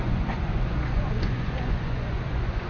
左營區果貿里, Kaohsiung City - Walking in the community
Walking in the collection of residential communities, Birdsong, Traffic Sound, The weather is very hot, Traveling by train